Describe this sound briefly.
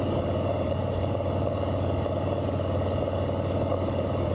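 Harley-Davidson Fatboy Lo's air-cooled V-twin running steadily as the motorcycle rolls along at parade pace, a constant low drone with no change in revs.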